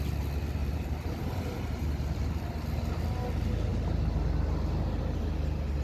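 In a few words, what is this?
excavator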